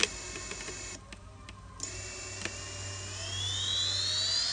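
Emax RS2205 2300kv brushless motors, driven by Kiss 24A ESCs, spinning with no propellers at low throttle and giving a high, smooth electric whine. It dips briefly about a second in, then rises in pitch from about three seconds in and holds.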